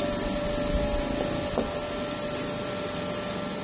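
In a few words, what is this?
metal tube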